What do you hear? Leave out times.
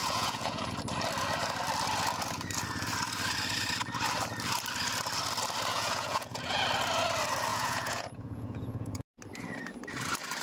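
Small electric motors and plastic gearboxes of toy RC cars whining steadily as a red monster truck tows a blue stunt car by chains on concrete, with tyres and chains scraping along.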